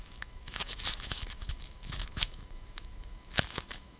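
Soft, irregular crinkling and crackling of a small piece of crinkly material worked between the fingertips close to the microphone, with two sharper crackles in the second half.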